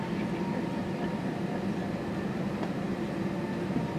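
Steady low cabin drone inside an Airbus A320-family airliner on the ground before takeoff: engines at idle and cabin air running.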